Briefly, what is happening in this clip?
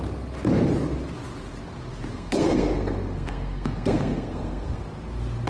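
Taekwondo kicks striking handheld kick paddles.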